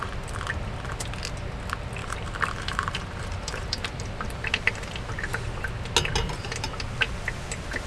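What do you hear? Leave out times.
Hot water poured from a small stainless steel cup onto coffee in a paper filter in a ceramic pour-over dripper. Thin trickling and light dripping, with many small ticks, over a steady low hum.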